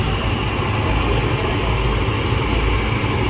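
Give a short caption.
Busy street ambience: a steady rumble of traffic and engines, with people chattering in the background.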